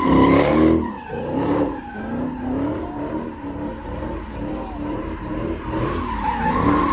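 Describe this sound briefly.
A muscle car's V8 engine revving hard in repeated surges while it spins donuts, its tires screeching steadily against the pavement. The revs rise and fall in several waves.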